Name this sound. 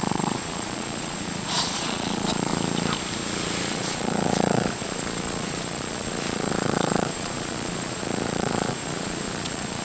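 cat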